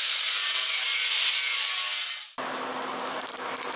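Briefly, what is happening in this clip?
Angle grinder with an abrasive disc grinding a steel blade, a harsh hiss of disc on metal over a steady motor whine, with a few brief dips.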